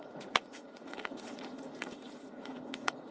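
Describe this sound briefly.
Cardboard packaging of an Apple AirPods box being opened by hand: a run of small tearing, crackling and scraping sounds as the seal is slit and the tear strips are pulled.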